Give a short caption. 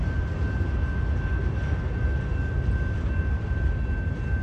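Freight train cars rolling steadily past a grade crossing: a continuous low rumble of wheels on rail.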